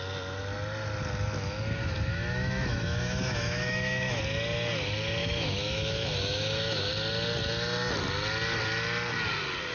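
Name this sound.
brush cutter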